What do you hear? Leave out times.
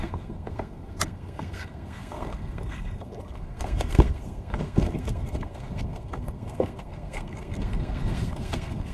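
Irregular clicks, knocks and rattles as a fishing reel, tackle and a freshly landed fish are handled aboard a plastic fishing kayak.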